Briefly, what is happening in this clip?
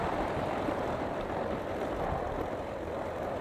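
Motorcycle riding along a rough dirt road.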